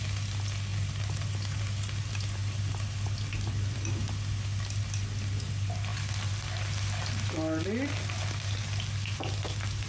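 Minced garlic sizzling steadily in hot olive oil, stirred with a wooden spatula that scrapes and taps against the pan, the taps coming more often in the last few seconds.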